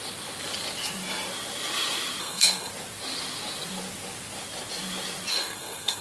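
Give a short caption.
Steel tools of a folding multitool clicking as its blade and saw are folded out and back in.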